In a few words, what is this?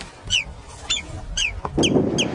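bird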